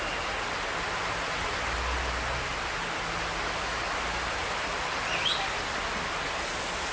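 Heavy rain pouring steadily, a constant hiss of rain and runoff water on a flooded street. A brief high chirp cuts through about five seconds in.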